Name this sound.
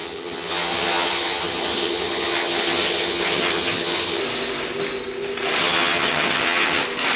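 cereal pouring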